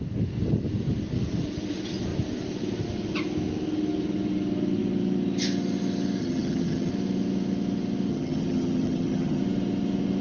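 Stationary EMU local train giving off a steady electrical hum that swells about two and a half seconds in and then holds even. There are a few voices at the start, a brief high chirp, and a short sharp hiss a little later.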